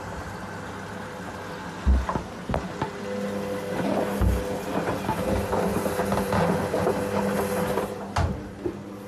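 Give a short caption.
Front-loading washing machine running mid-cycle: a steady low motor hum with water sloshing in the drum and repeated knocks and clunks.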